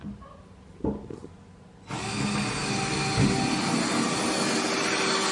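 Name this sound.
drill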